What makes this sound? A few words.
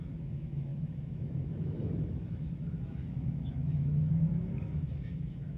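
race car engines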